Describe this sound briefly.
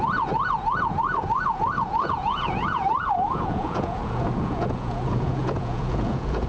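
Heavy rain on the car and tyres on the wet road, heard from inside the car cabin.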